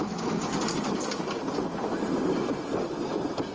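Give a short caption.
Heritage railway train running along the track, its wheels clicking over the rail joints.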